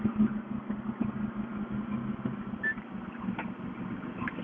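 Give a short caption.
Formula speedboat's engine running at speed across the water, a steady hum that slowly fades as the boat moves away.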